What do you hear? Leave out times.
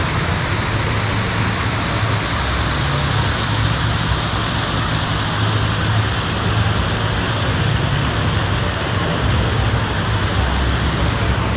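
Steady rushing and splashing of an indoor waterfall over artificial rock.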